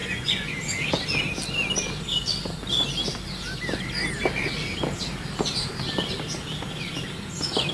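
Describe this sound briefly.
Several small birds chirping and twittering in quick, short calls throughout, over a steady low hum.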